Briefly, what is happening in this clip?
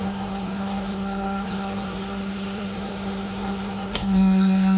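Rotary-table high-frequency plastic welding machine running with a steady electrical hum.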